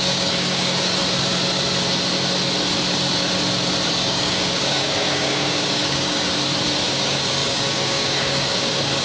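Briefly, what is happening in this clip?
Balestrini Viva five-axis CNC drilling and mortising machine at work on solid-wood chair parts: a steady machine hum and spindle whine, with cutting noise as its heads drill and mortise the wood.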